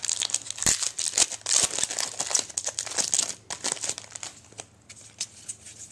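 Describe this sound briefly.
Foil wrapper of a Topps Unique baseball card pack being torn open and crinkled by hand.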